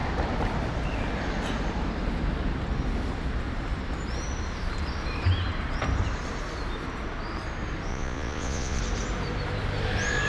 Ascolto il tuo cuore, città. I listen to your heart, city. Several Chapters **SCROLL DOWN FOR ALL RECORDINGS - “La flânerie après trois mois aux temps du COVID19”: Soundwalk
“La flânerie après trois mois aux temps du COVID19”: Soundwalk
Chapter CIII of Ascolto il tuo cuore, città. I listen to your heart, city
Wednesday, June 10th 2020. Walking in the movida district of San Salvario, Turin ninety-two days after (but day thirty-eight of Phase II and day twenty-five of Phase IIB and day nineteen of Phase IIC) of emergency disposition due to the epidemic of COVID19.
Start at 7:31 p.m., end at h. 8:47 p.m. duration of recording 38'23'', full duration 01:15:52 *
As binaural recording is suggested headphones listening.
The entire path is associated with a synchronized GPS track recorded in the (kml, gpx, kmz) files downloadable here:
This soundwalk follows in similar steps to exactly three months earlier, Tuesday, March 10, the first soundtrack of this series of recordings. I did the same route with a de-synchronization between the published audio and the time of the geotrack because:
Piemonte, Italia, June 2020